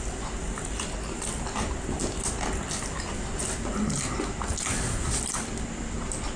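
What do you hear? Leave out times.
Close-up biting and chewing of crispy fried snacks.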